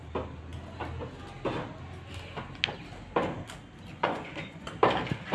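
Plastic ride-on rocking horse clacking and rattling on a concrete floor as a toddler rocks it: short knocks about twice a second, with one sharper click about two and a half seconds in.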